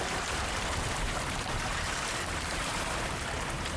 P.E. Tegelbergplein, Amsterdam, Nederland - Wasted Sounds Sporenburg
Wasted Sounds from an old harbor that transformed into a residential area.